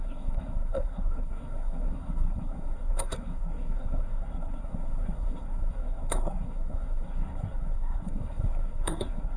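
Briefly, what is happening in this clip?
Small plastic clicks of a breadboard DIP switch's toggles being flipped with a pick and of a pushbutton being pressed to step to the next address.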